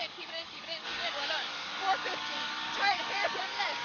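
Toyota Corolla Twin Cam rally car's twin-cam four-cylinder engine running flat out, heard from inside the cabin, settling into a steady high note about a second in. A voice talks over it throughout.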